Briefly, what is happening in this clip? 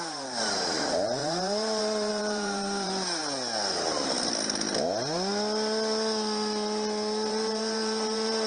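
Chainsaw cutting hazel stems.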